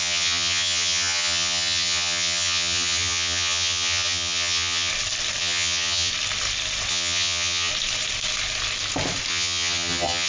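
Sliced onions, green chillies and curry leaves sizzling steadily in hot oil in an aluminium pot, with a couple of light knocks about nine seconds in.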